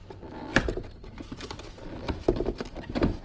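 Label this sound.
cardboard box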